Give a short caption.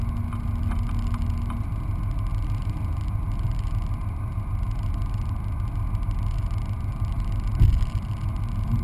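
A steady low rumble.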